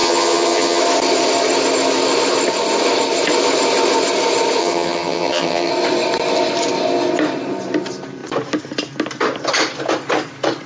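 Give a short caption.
Workshop sounds.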